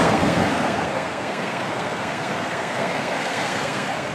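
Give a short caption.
Small ocean waves breaking and washing up the shore.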